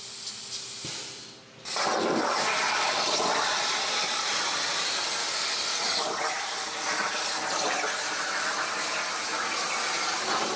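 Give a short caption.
CNC plasma cutter on a burn table cutting 10-gauge aluminum sheet: a loud, steady hiss.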